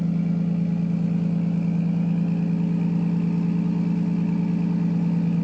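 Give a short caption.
Nissan RB20DET straight-six, heard at its dual-tip exhaust, just after a cold start.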